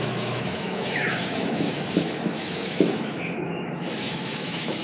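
Marker pen writing on a whiteboard: faint rubbing strokes, a short falling squeak about a second in, and a few light taps of the tip.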